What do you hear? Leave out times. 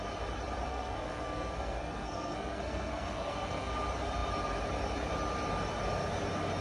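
Engine-room machinery of a river towboat running.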